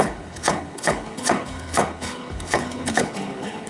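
Kitchen knife chopping a piece of fresh ginger on a wooden cutting board: about seven sharp strikes, roughly two a second, with a brief pause midway.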